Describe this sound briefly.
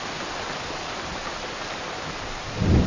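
Steady rain with thunder.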